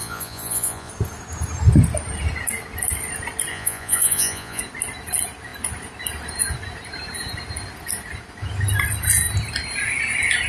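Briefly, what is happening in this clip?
Footsteps and phone-handling thumps on wet pavement, with scattered small metallic clinks throughout.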